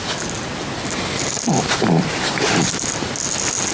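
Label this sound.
baby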